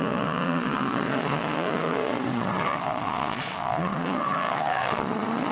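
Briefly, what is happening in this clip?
Drift cars sliding sideways, their engines revving up and down over and over as the throttle is worked, with tyres squealing and skidding on the tarmac.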